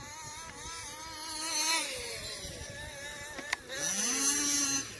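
Small two-stroke engines of 1/5-scale gas RC cars running and revving, their pitch wavering up and down. There is a single sharp click about three and a half seconds in.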